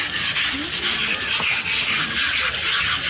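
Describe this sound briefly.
A stiff hand brush scrubbing a wet elephant's hide during its bath: fast, rhythmic rasping strokes, kept up almost without a break.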